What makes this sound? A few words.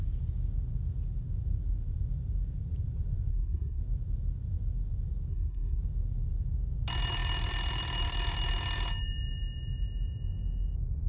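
telephone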